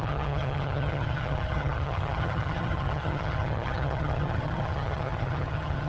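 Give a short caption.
Diesel semi-truck engine idling with a steady low rumble.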